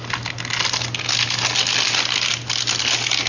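Plastic accessory packaging crinkling and rustling as it is handled and opened, in quick irregular crackles that grow busier after about a second.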